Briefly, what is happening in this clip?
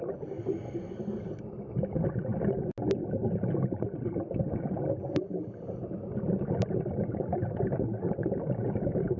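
Scuba diver breathing through a regulator, heard underwater: a steady rumble of exhaled bubbles.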